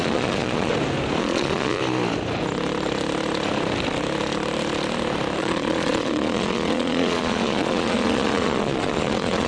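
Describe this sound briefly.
Dirt bike engine running under changing throttle while riding over sand, its pitch rising and falling with the revs, with rushing wind noise on the onboard microphone.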